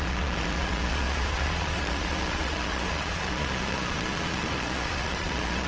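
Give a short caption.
Steady hiss with a low electrical hum and a few faint steady whining tones: the background noise of an old space-to-ground TV downlink recording.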